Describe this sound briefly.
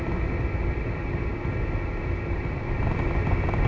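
Steady low rumble of a vehicle in motion, with a few faint clicks scattered through.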